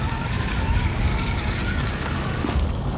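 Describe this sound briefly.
Stock Gmade Komodo RC crawler's small electric motor and gears whining faintly as it creeps over rock, under a steady low rumble.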